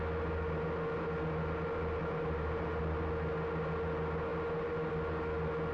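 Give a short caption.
Small camera drone's propellers and motors whining steadily, heard loud and close on the drone's own microphone.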